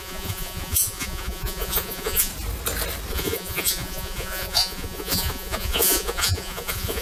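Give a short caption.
A person slurping spicy rice noodles and broth in short noisy bursts, with chopsticks clicking against a metal bowl between mouthfuls.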